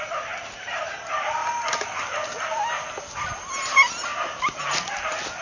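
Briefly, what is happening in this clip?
Hunting dogs yelping and whining in short high calls while chasing wild boar, with snapping and rustling of undergrowth.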